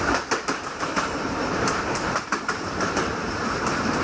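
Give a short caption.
Passenger coach of a regional train running at speed, heard from an open window: a steady rolling rumble and rush of noise with the wheels clicking irregularly over the rail joints.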